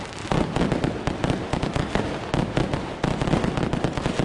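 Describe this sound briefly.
Strings of firecrackers going off in a loud, continuous rapid crackle of bangs, dipping briefly a few times.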